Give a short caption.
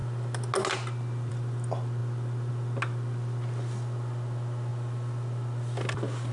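Clicks and taps from handling a hotel-room coffee maker.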